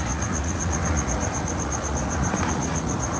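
A cricket chirping steadily in a rapid, even, high-pitched rhythm over a faint low background hum.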